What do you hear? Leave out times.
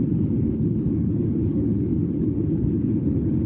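Jet airliner cabin noise during the climb after takeoff: a steady, loud low rumble of the engines and rushing air, heard inside the cabin.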